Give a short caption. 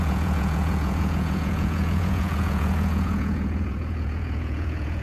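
Heavy vehicle engine idling steadily with a constant low hum.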